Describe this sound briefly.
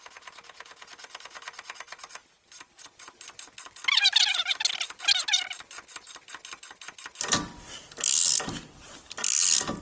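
Ratchet wrench turning the nut of a threaded bearing press tool, pulling a wheel hub into a new wheel bearing.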